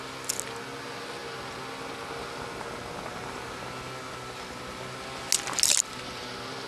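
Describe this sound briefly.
Snowmobile engine running, its pitch rising and falling with the throttle. It is broken by about five sharp loud knocks.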